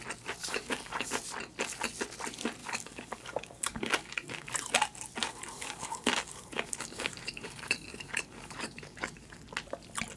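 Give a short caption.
Close-miked biting and chewing of crispy fried food, with many sharp crunches in quick succession.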